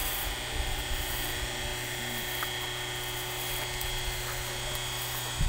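A steady low hum with irregular low rumbling, typical of wind buffeting a phone microphone, over a faint hiss.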